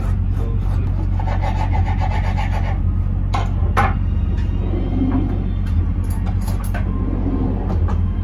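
Knife scraping spread across dry toast on a wooden cutting board, a rasping run of strokes in the first half. Two sharp knocks come about four seconds in, with a few lighter clicks after, over a steady low hum.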